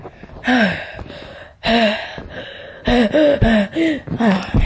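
A child's voice making breathy gasps, two of them with a falling pitch, then a quick run of about six short wordless voiced sounds.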